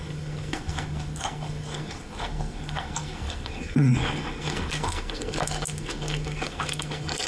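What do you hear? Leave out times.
Chewing and crunching through crispy fried food.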